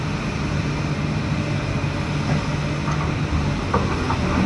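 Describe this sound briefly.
Tracked excavator's diesel engine running with a steady low hum under load.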